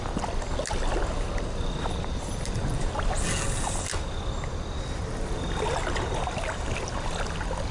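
Creek water splashing and trickling around a wading angler, with a few sharp clicks and a brief hiss about three and a half seconds in.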